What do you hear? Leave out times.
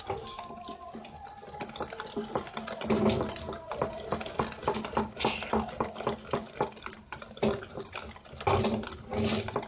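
Wire whisk beating eggs and sugar in a glass bowl: rapid, uneven clicking of the metal tines against the glass with the liquid sloshing, the mixture being beaten until it turns pale.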